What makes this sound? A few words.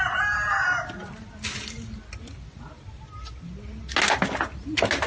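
rooster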